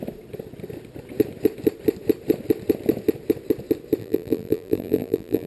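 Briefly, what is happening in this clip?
Airsoft gun firing: two short rapid bursts.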